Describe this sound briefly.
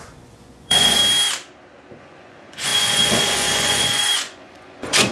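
Cordless DeWalt drill running in two short bursts with a steady whine, drilling countersunk screw holes through a pine drawer side into a wooden corner block.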